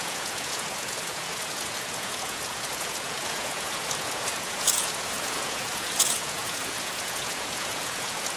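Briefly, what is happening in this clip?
A steady hiss like falling rain.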